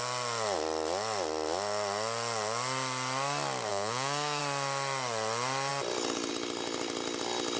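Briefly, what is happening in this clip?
Echo CS370 two-stroke chainsaw running at full throttle through a log, its engine note wavering up and down as it labours in the cut.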